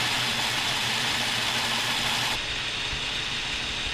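Plastic LEGO Technic gears being turned by hand, giving a steady whir as the crane's telescopic boom is driven out. The whir cuts off suddenly about two and a half seconds in, and a quieter steady hiss remains.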